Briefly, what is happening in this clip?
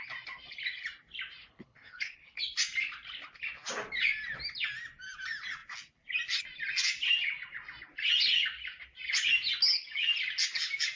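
A pair of budgerigars warbling and chattering nonstop, with many short sharp squawks mixed into the chatter. This is budgie mating chatter, the kind played to bring pet budgies into breeding condition.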